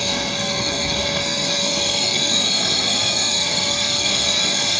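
iRocker 12-volt electric SUP pump running steadily on deflate, sucking the air out of an inflatable kayak's drop-stitch floor, with a constant hum over a whirring hiss.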